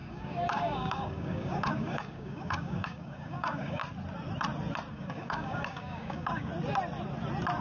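Frescobol rally: wooden paddles hitting a rubber ball back and forth, sharp knocks in a steady rhythm of about two a second.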